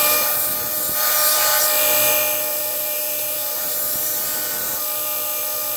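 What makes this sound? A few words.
belt grinder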